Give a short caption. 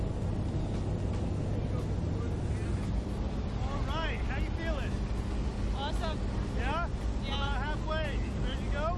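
Steady drone of a small jump plane's engine and propeller heard from inside the cabin during the climb, with indistinct voices raised over it.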